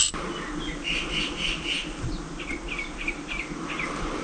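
A brief buzz of braided line being pulled off a spinning reel, cutting off just after the start. Then faint bird chirps, with a quick run of short falling chirps in the second half, over a faint steady hum of bees.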